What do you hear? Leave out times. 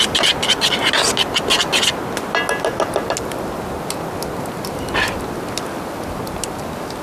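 A metal utensil whisking pancake batter in a wooden bowl.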